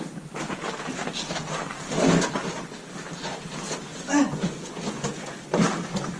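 A climber's shoes scraping and knocking against the rock walls as he hauls himself up a hanging rope. The scuffs are irregular, with a few louder ones about two, four and five and a half seconds in.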